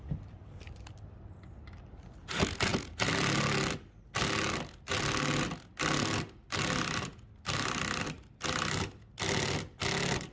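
Cordless impact driver hammering in about a dozen short bursts, roughly one a second, starting a couple of seconds in, as it drives screws into the aluminum roof-to-sidewall rail. The screws had backed out of slightly stripped holes and are being tightened down or swapped for larger #12 screws.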